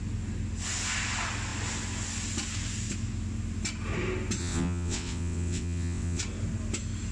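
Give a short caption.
Pneumatic assembly machine running.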